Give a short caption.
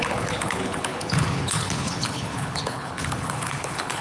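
Table tennis backhand rally: a celluloid-type ping-pong ball clicking off the rubber of the bats and bouncing on the table, a quick run of sharp clicks.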